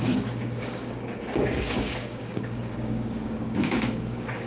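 Items being handled in a pantry cupboard: a few sharp knocks and clatters, the loudest about one and a half seconds in and another cluster near four seconds.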